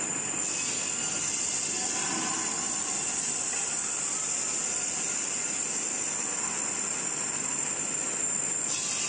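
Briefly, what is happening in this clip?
Compressed air hissing on an LPG cylinder airtightness testing machine, over the noise of the production line.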